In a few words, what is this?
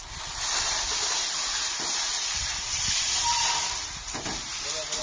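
metal sheets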